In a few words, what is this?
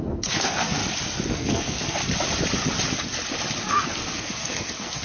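splashing water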